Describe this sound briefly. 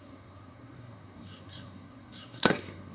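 Compound bow shot at close range.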